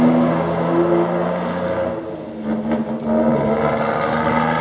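Scania truck engine and exhaust pulling away under throttle, the steady engine note dropping about two seconds in and picking up again a second later, as at a gear change.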